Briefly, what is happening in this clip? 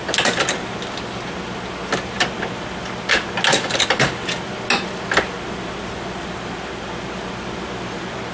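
MEC 600 Jr. shotshell press worked by hand to load a 3-inch 20 gauge slug shell: a series of sharp metal clicks and clacks in small clusters.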